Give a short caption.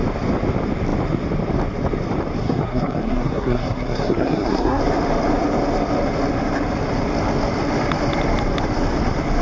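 Hard plastic wheels of a Hot Wheels XL pedal go-kart rolling fast down asphalt, a steady loud rolling rumble mixed with wind rushing over the microphone.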